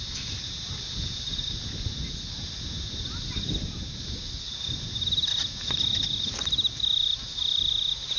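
Crickets chirping in pulsed trills, stronger in the second half, over a steady low rumble. A few short clicks come about two-thirds of the way in.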